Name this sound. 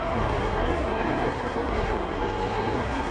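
freight train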